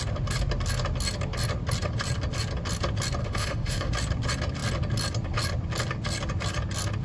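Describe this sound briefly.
Hand socket ratchet clicking as a 12 mm bolt on a motorcycle's rear drum brake is backed out.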